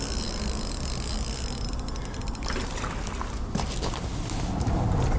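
Spinning reel being cranked steadily as a hooked crappie is reeled in, stopping about two and a half seconds in. Scattered clicks and knocks follow as the landing net is handled.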